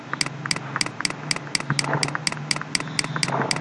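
Computer mouse button clicked repeatedly at a steady pace, about four sharp clicks a second, while stepping a scrollbar down. A faint low hum runs underneath.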